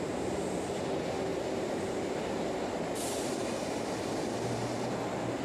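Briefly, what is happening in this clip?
Kintetsu 7000 series train pulling slowly into the platform: rumbling wheel and track noise.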